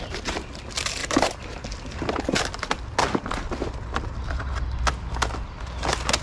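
Plastic sheeting crinkling and rustling in irregular bursts as it is pulled and folded over dirt and gravel.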